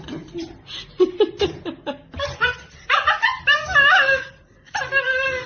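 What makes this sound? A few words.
dog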